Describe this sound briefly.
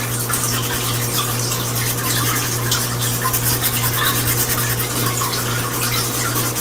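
Colored pencil scratching on paper in quick, repeated shading strokes, faint and continuous over a steady low hum.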